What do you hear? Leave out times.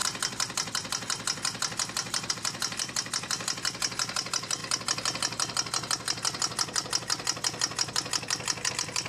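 Homemade twin-cylinder compressed-air motor, its pistons set about 10 degrees apart, running on 70 psi shop air: a rapid, even train of exhaust puffs as the flywheel spins.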